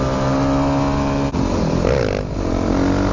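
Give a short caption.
Onboard sound of a 2010 Yamaha YZ250F four-stroke single-cylinder dirt bike ridden on the road, its engine note rising and falling with the throttle.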